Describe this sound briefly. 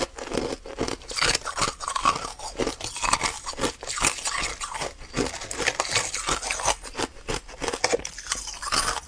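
Frozen ice being bitten and chewed close to the microphone: a dense, irregular run of sharp crunches and cracks.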